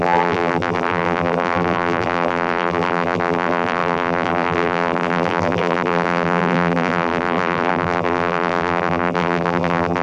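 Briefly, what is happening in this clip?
Opera-house audience applauding steadily and at length right after an operatic duet ends, heard on an old live recording.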